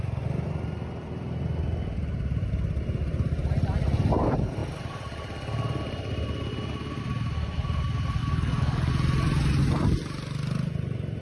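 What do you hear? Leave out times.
Royal Enfield Bullet motorcycle's single-cylinder engine running as it is ridden, a steady low rumble.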